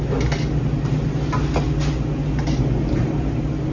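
Metal ladle clinking against a stainless steel pot and a ceramic bowl as soup is ladled out: scattered light clicks over a steady low hum.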